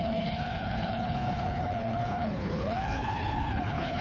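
FPV quadcopter's brushless motors and propellers whining at high speed. The pitch holds fairly steady, falls briefly about two and a half seconds in, then rises again as the motor speed changes.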